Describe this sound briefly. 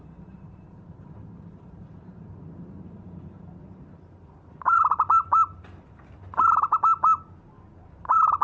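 Zebra dove (perkutut) cooing.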